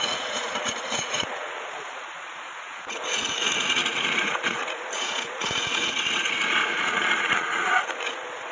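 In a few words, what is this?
wood lathe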